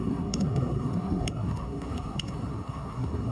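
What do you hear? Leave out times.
A moving bicycle as heard from a handlebar-mounted camera: a steady rumble of tyres, road and wind, with the bike rattling and giving scattered clicks and knocks as it rolls over the pavement.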